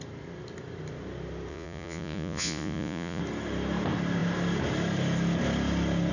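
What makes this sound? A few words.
motor vehicle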